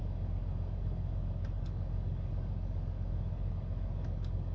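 Freightliner Cascadia truck's diesel engine idling steadily, heard from inside the cab. Two pairs of faint clicks come about one and a half seconds in and again near the end.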